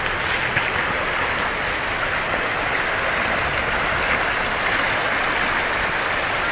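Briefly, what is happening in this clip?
Creek water rushing steadily over shallow, rippling stretches of a rocky streambed.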